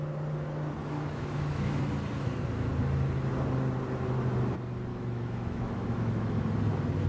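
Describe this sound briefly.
Lamborghini Gallardo Spyder's V10 engine through a Larini aftermarket exhaust, heard from inside the cabin while driving in traffic.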